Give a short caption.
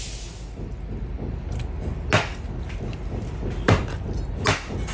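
Chef's knife chopping raw chicken skin on a wooden cutting board.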